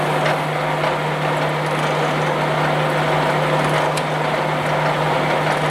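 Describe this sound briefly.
Blanchard No. 11-16 rotary surface grinder running under power: a steady low machine hum with an even mechanical drone over it that does not change.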